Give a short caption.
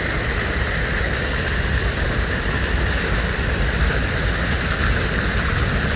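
Steady outdoor background noise: an even rushing hiss with a low rumble underneath, unchanging throughout.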